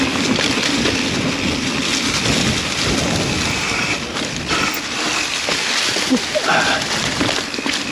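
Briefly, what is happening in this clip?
Mountain bike rolling along a dirt trail: tyres on dirt and roots, with frequent clicks and knocks from the bike over bumps, and wind on the microphone.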